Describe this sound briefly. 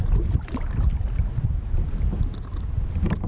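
Small waves lapping and slapping irregularly against a fishing kayak's hull, over a steady low rumble of wind on the microphone.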